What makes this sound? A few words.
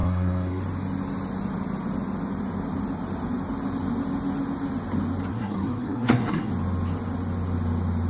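excavator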